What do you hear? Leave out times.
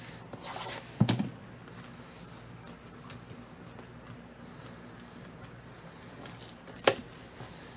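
A cardboard trading-card hobby box being torn open and its foil card packs pulled out and set down: quiet, scattered tearing, rustling and crinkling, with a few sharper clicks and taps.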